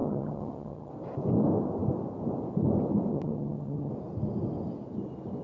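Thunder rumbling: a loud peal at the start that fades, swells again about one and a half and three seconds in, then dies away.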